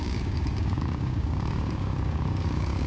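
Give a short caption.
Enduro dirt bike engine running under load, its revs rising and falling again and again as the throttle is worked.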